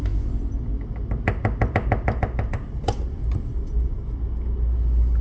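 An iPhone 15 being wiggled and tilted in the hands while its glued back cover is worked loose: a quick run of about eight light clicks, about six a second, then one more, over a low steady hum.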